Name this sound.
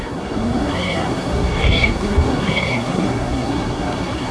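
bird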